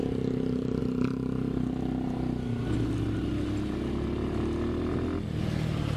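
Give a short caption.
Trail motorcycle engine running under way, repeatedly rising in pitch as it accelerates and dropping back as it shifts gears.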